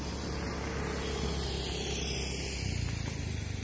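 A steady low engine rumble, like a motor vehicle running nearby, swelling slightly near the end.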